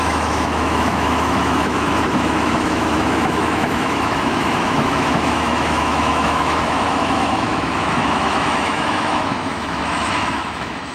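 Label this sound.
diesel locomotive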